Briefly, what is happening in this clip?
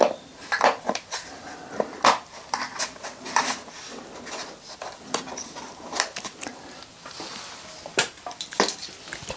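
Hands working a plastic e-bike battery cap with its lock and on/off switch down onto the battery case, pushing wires inside: scattered clicks and taps of plastic, with some rustling handling noise.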